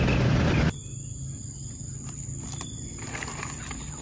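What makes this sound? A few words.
seed pods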